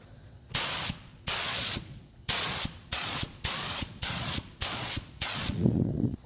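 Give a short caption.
Gravity-feed compressed-air paint spray gun hissing in a quick series of short trigger pulls.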